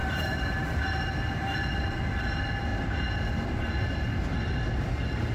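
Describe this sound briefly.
Amtrak train hauled by a Siemens ACS-64 electric locomotive passing close by, a steady loud rumble of wheels on rail throughout.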